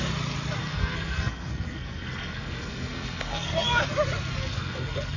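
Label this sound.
motorcycle engine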